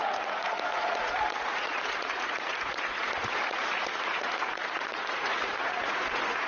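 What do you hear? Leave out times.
A large audience applauding steadily throughout.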